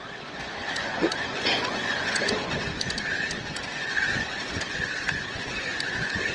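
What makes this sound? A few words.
fishing reel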